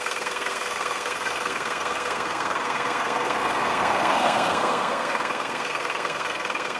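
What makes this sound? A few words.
fire engine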